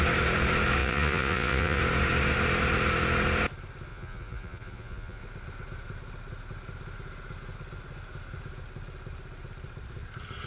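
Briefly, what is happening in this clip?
Motorcycle engine running at cruising speed with wind noise across the microphone.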